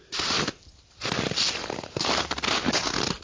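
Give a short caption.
Irregular bursts of rustling and crunching, as of someone moving about in clothing and gear.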